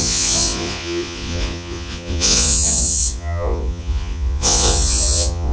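Blue micro servo motor whirring briefly three times as its horn turns to a new angle on each pushbutton press; each move lasts under a second and starts with a sharp click.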